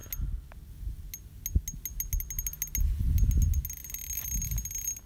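Small spinning reel's drag clicking in irregular bursts as a big hooked fish pulls line against light 2 lb test line.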